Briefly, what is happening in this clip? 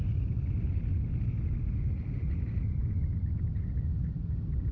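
A car being driven: a steady low rumble of engine and road noise.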